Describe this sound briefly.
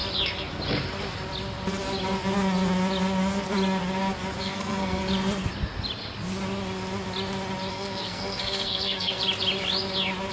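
Steady insect-like buzzing, a low hum with overtones.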